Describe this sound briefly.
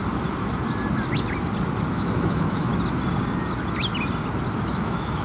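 Steady low outdoor rush by a river, with faint, short chirps from small birds scattered throughout.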